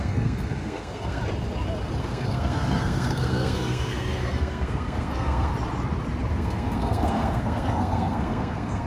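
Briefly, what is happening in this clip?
Busy city street: motor traffic running past.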